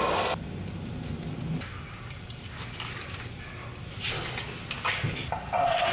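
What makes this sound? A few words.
kitchen knife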